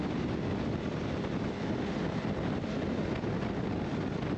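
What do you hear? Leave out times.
Steady wind rushing over the microphone with a low rumble while riding.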